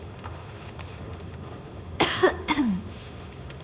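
A woman gives one short, awkward cough about two seconds in, a flustered reaction to being told she looks guilty.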